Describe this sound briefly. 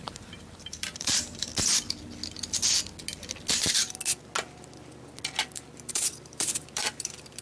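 Hands working hoses, clamps and metal fittings loose on a Mazda 2.3L MZR engine's intake manifold: irregular sharp clicks, clinks and light rattles.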